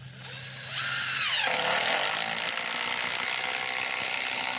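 Cordless impact driver driving a screw: the motor winds up, its whine drops sharply in pitch as it comes under load about one and a half seconds in, then it runs steadily under load and stops suddenly near the end.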